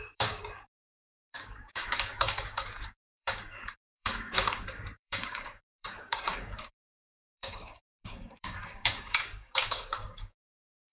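Computer keyboard typing in short runs of keystrokes separated by brief pauses.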